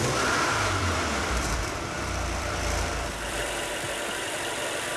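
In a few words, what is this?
car engine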